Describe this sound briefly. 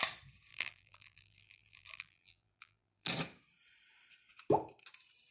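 Cracked glued display of a Redmi Note 8 being pried and peeled off its frame: irregular crackling and tearing of the adhesive, with clicks and scrapes.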